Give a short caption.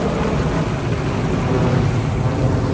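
Fountain jet splashing into its pool: a steady rush of falling water over a low hum.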